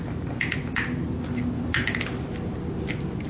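Small plastic toy capsule handled and pried open by hand: a handful of sharp plastic clicks and snaps, the loudest about one second and one and a half seconds in.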